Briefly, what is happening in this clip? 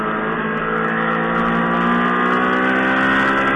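Honda Fireblade's inline-four engine running hard at around 8,000 to 9,000 rpm, its pitch rising and falling with the throttle.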